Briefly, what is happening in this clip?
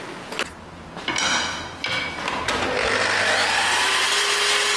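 A few clicks and knocks of handling.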